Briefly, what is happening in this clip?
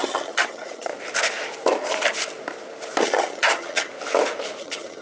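Tennis rally on a clay court: sharp pops of the ball off the rackets and its bounces, mixed with the quick steps and scuffs of tennis shoes on the clay.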